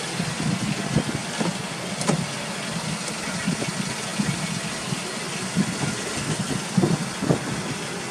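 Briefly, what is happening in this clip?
Toyota Estima Lucida minivan's engine idling steadily.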